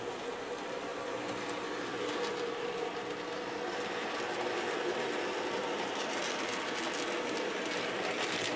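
Motor of an N gauge Conrail diesel locomotive model running steadily as it travels around the layout, its wheels rolling on the track, with a few sharp clicks near the end.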